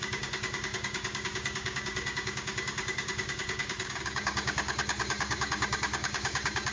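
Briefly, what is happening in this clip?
Kubota D722 three-cylinder diesel cranked over by its electric starter without firing.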